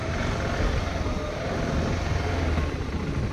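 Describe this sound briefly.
Steady rumble of riding noise, heaviest at the low end.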